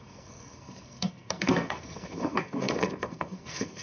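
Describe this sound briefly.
Plastic fuel-pump lock ring being fitted and turned by hand on the pump opening of a Saab 9-3's fuel tank: a long run of irregular clicks and scraping.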